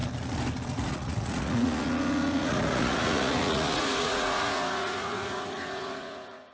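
Car engine revving: a dense engine sound climbs in pitch about a second in, steps higher a second later and holds at high revs, then fades out near the end.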